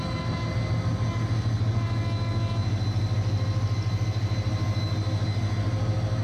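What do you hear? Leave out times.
Diesel-electric locomotive running close by.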